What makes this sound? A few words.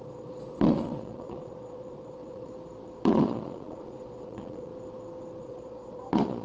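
fireworks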